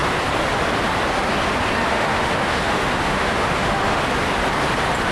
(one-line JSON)
{"title": "古寧頭戰史館, Jinning Township - Forest and Wind", "date": "2014-11-03 08:32:00", "description": "Tourists, Forest and Wind\nZoom H2n MS+XY", "latitude": "24.48", "longitude": "118.32", "altitude": "15", "timezone": "Asia/Taipei"}